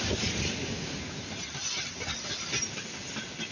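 Freight train wagons (hopper cars and open gondolas) rolling past at speed, their wheels rumbling and clicking over the rails. The sound fades near the end.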